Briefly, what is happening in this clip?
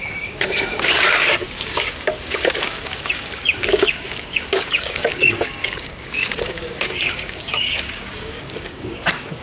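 Wet squelching and clicking of a hand mixing marinated chicken legs in a large aluminium pot, with irregular sharp clicks throughout. Faint birds chirp in the background now and then.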